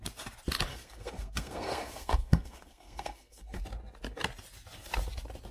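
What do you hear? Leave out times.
A cardboard box being opened by hand: irregular clicks, knocks, scrapes and rustles of the packaging.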